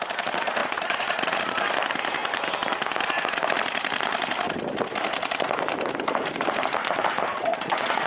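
Paintball markers firing in rapid, continuous strings, many shots a second, from more than one gun.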